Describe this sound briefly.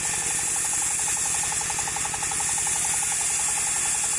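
Small stationary diesel engine driving a portable bandsaw sawmill, running steadily with a fast, even chugging.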